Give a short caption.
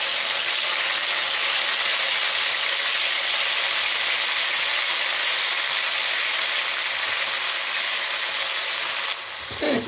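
Ground spice paste (masala) sizzling in hot oil in a pan: a steady, loud frying hiss.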